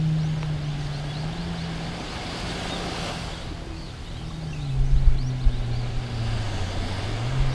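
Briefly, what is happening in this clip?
A distant motor engine hums steadily, its pitch sinking, rising and sinking again slowly, with faint high bird chirps.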